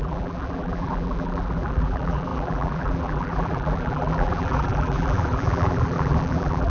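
Steady traffic noise with the low hum of a vehicle engine running close by, growing louder in the second half.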